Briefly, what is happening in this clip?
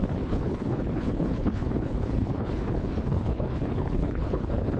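Steady wind buffeting the microphone of a moving car, a constant low rumble with hiss.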